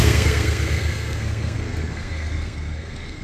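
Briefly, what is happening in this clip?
A motor vehicle's engine and road noise.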